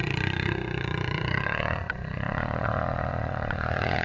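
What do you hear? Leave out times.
ATV engine running and revving in deep snow, its pitch shifting up and down with the throttle.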